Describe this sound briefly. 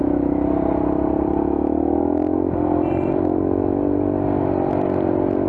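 Motorcycle engine running steadily under way, heard from the rider's own bike with wind and the noise of surrounding traffic.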